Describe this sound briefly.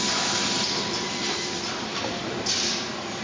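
Autimak M-100 T-shirt folding and bagging machine running.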